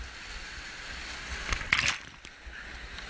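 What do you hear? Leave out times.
Whitewater rapids rushing and splashing around a kayak's bow, with a steady low rumble of water close to the microphone.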